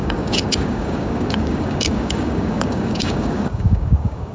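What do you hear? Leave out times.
Knife whittling a small stick of wood.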